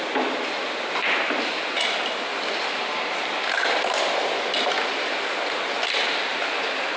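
Child's plastic ride-on pedal car rolling over a polished stone tile floor: a steady rolling hiss with irregular clicks and knocks, several bunched together about three and a half seconds in.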